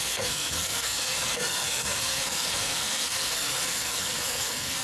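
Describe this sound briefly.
Chicken pieces frying in oil in a pan, sizzling steadily, with a utensil stirring and scraping against the pan now and then.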